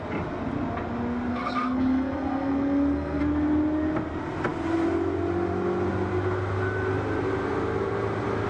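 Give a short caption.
Onboard running sound in the motor car of a JR 201 series electric train. The traction motors whine in several tones that rise slowly in pitch as the train gathers speed, over a low rumble of wheels on track with a few faint clicks.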